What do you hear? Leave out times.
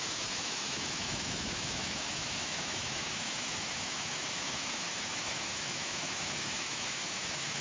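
Waterfall pouring into its rocky plunge pool, heard close to the base: a loud, steady rush of falling water, bright and hissy, with no breaks.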